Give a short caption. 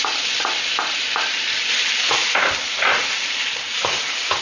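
Chopped garlic sizzling in hot melted butter in a wok.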